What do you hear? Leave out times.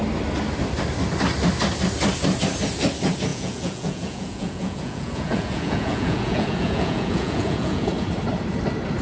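FS D445 diesel locomotive approaching and passing close.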